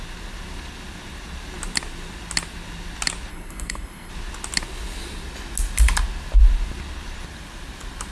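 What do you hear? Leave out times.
About a dozen separate, irregularly spaced clicks from a computer mouse and keyboard.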